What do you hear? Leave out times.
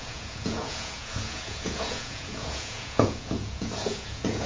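Taro leaves sizzling in a metal kadai.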